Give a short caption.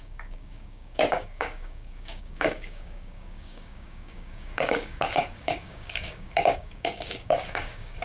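Metal spoon clinking and scraping against a bowl and small baking dishes as batter is spooned out and scraped from the bowl.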